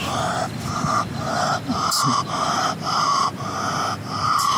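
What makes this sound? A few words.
opossum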